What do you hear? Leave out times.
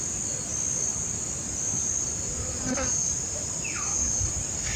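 Insects shrilling in one steady, high-pitched drone.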